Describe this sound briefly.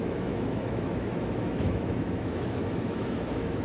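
São Paulo Metro train pulling out of the station: a steady rumble with a rising whine from the traction motors as it gathers speed, and patches of high-pitched hiss and squeal along the way.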